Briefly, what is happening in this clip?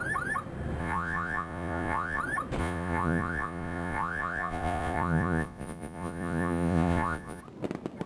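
Aerial fireworks shells bursting overhead in a rapid series of bangs with rumble. Over them a high chirping sound repeats in quick clusters of short sweeps.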